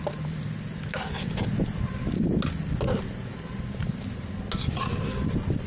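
Steel ladle stirring soup in a large metal pot. It clinks sharply against the pot several times, over a steady low rumble.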